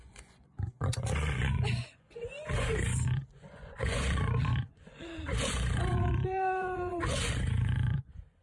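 Lioness growling in a series of loud, deep bursts, each under a second long, about one every second or so, a few of them with a drawn-out moaning tone.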